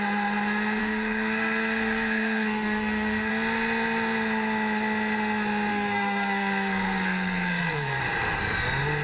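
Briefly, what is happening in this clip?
Motorcycle engine pulling steadily at a high note through the bends.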